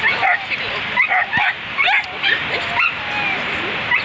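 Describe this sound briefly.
Pyrenean Shepherd barking in short, high yips over and over as it runs.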